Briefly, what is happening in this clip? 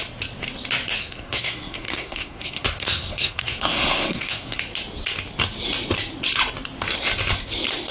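Double half diamond lock pick clicking and scraping against the spring-loaded sliders of a slider lock held under tension: a faint, rapid, irregular run of small metallic ticks.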